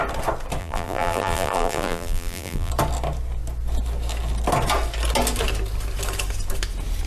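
IDE ribbon cables being pulled off their connectors inside a PC case: irregular clicks, scrapes and rustles of plastic connectors and flat ribbon cable. A low steady hum comes in about two and a half seconds in.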